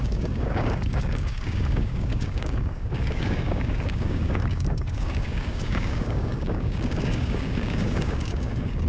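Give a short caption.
Mountain bike descending a rough gravel and rock trail at speed: wind buffeting the camera microphone in a constant low rumble, with tyres crunching on stones and many short rattles and knocks from the bike jolting over bumps.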